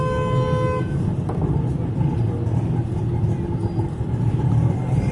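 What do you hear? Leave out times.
Busy street traffic: a steady rumble of engines.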